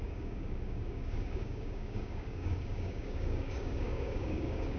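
MTR Island Line M-Train (Metro-Cammell electric multiple unit) running, heard from inside the passenger car: a loud, steady rumble of wheels on rail and traction equipment, with a faint tick about three and a half seconds in.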